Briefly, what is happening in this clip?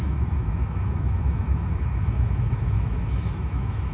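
Steady low wind rumble on the microphone.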